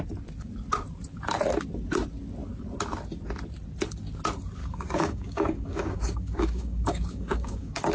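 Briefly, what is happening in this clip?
Close-miked chewing of Turkestan edible clay in paste form.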